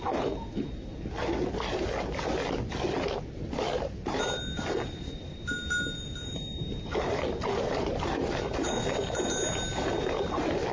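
Sheep's milk squirting by hand into an enamel bowl, about two squirts a second, running together into a denser stream of squirts after about seven seconds. Faint high ringing tones come and go.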